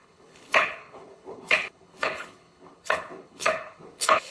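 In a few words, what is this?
chopping and frying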